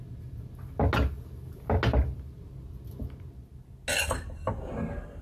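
Metal fork knocking and scraping against glass mixing bowls while chicken pieces are tossed in cornstarch and moved from bowl to bowl. Three louder knocks come about a half, one and a half and three and a half seconds in, the last followed by about a second of lighter rattling.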